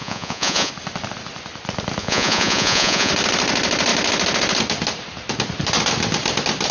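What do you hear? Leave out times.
M2HB Browning .50-calibre heavy machine gun firing long bursts of rapid automatic fire, broken by several short pauses.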